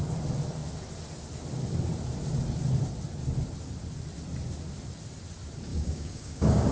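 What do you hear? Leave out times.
Thunderstorm.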